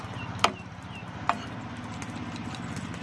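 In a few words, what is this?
cleaver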